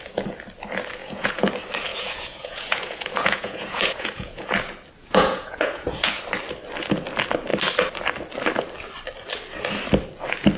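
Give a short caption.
Silicone spatula stirring and folding thick egg batter in a stainless steel bowl, working whipped egg whites into the yolk mixture: irregular wet squelches with scrapes and ticks against the bowl's side.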